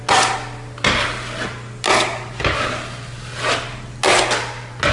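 Stainless steel taping knife scraping across wet quick-setting joint compound on a drywall patch in several short smoothing strokes, each starting sharply and fading away.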